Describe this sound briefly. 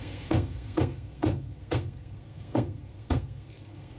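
Cleaver chopping marinated goose on a plastic cutting board.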